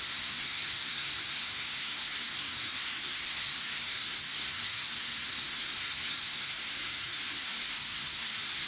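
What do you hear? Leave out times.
Steady hiss, even throughout, with a faint low hum underneath.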